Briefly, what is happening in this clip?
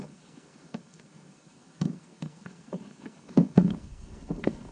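Hollow knocks and taps of a plastic kayak and its paddle as the paddle is laid down, the hull nudges into a muddy bank and the paddler climbs out.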